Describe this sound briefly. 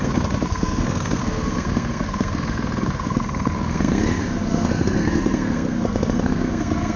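Trials motorcycle engines running close by, rising and falling in pitch as the throttles are blipped several times.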